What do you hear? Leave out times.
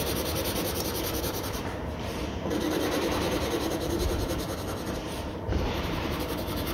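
Coloured pencil shading on paper.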